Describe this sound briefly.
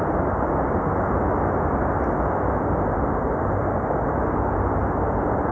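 Steady noise of wind on the microphone mixed with sea waves washing against the seawall, an even rumble with no distinct events.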